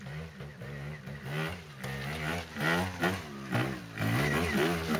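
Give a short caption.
Trials motorcycle engine revving in quick throttle blips, its pitch rising and falling as the bike climbs over rocks.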